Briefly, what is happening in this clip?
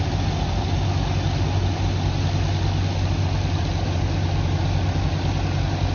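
Steady low drone of the engine driving the sand dredge and water pump, with the continuous hiss of a high-pressure water jet spraying into the wet sand.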